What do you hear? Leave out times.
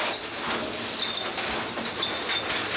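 Freight train wagons rolling past on steel rails. The wheels squeal in thin, high, wavering tones, with scattered sharp clacks from the wheels over the track.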